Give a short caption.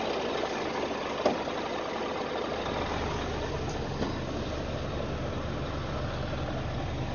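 Scania P360 truck's diesel engine idling steadily.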